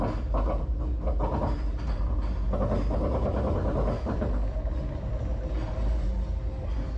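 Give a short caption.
Steel roller-coaster train running on its track with a steady loud rumble through a dark enclosed section.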